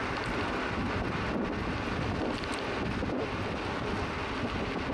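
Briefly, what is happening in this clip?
Wind buffeting the microphone and a low road rumble from a moving bicycle, with a large vehicle overtaking close by.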